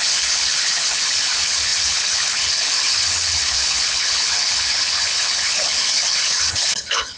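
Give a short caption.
Raw minced mutton frying in hot oil and onion-tomato masala in an aluminium pot.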